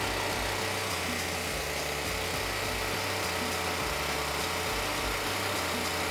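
Pressure washer running steadily, its pump building only about 2,000 psi on a 4,000 psi machine, a shortfall traced to the pump.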